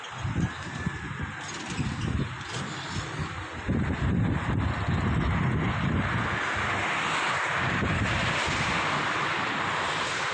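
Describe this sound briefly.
An airplane flying over.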